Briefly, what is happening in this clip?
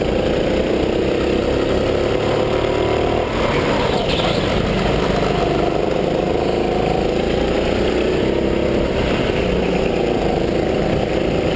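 Gas-powered go-kart engine running hard, its pitch rising and falling again and again with the throttle through the laps.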